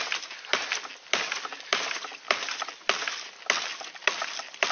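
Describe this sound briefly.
Schrade SCAXE4 tactical tomahawk, one piece of steel with a heavy head, chopping into a three-inch branch.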